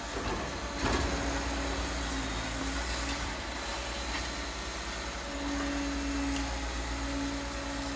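Liebherr R940 Demolition excavator at work: its diesel engine running under load with a deep rumble and a hydraulic whine that comes and goes. A loud knock comes about half a second in.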